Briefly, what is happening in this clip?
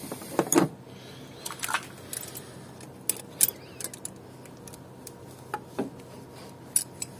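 Irregular metallic clinks and knocks, with one brief scrape, as the thermostat housing of a Vauxhall Zafira 1.8 petrol engine is worked loose and pulled out by hand.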